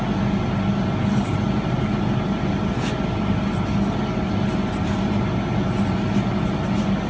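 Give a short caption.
An HB pencil writing on a lined notepad, with faint intermittent scratches of the graphite on paper over a steady background hum holding a low drone and a couple of faint tones.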